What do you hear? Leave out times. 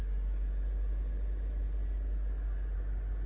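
BMW 8 Series (E31) engine idling steadily, a low even hum heard from inside the cabin.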